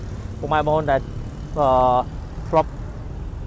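A man talking in short phrases, with one long held syllable near the middle, over a steady low vehicle rumble.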